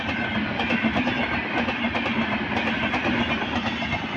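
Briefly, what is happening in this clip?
WAP-7 electric locomotive horn sounding a short blast.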